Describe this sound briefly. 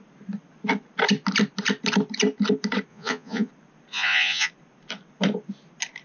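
Runs of rapid, evenly spaced clicks from a hand screwdriver turning small screws out of a pump housing. Between the runs, small metal screws and parts clink and rattle as they are handled and set down on the table.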